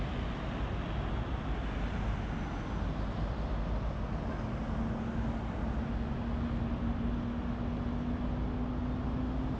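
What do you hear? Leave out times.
City street traffic: a steady rumble of passing cars and buses.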